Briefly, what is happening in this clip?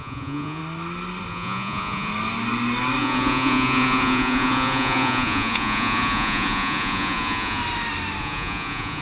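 Snowmobile engine running under throttle, its pitch rising and falling as the rider speeds up and eases off.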